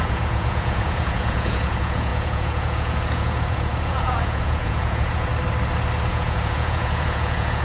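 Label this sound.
engine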